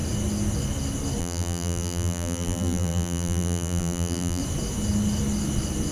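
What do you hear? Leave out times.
Night ambience of crickets and other insects chirping steadily.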